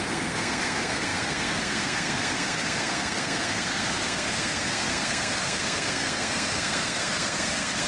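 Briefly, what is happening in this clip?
Goðafoss waterfall: a loud, steady rush of falling water that does not change.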